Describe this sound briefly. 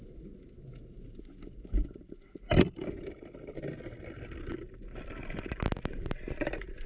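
Muffled underwater sound of water moving and gurgling around a submerged camera as it is swept through the water.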